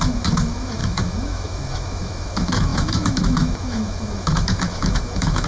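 Typing on a computer keyboard: keystrokes in short bursts with pauses between them as a search phrase is typed.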